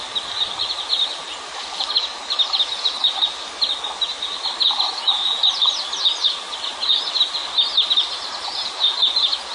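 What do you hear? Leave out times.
Birds chirping over a steady hiss.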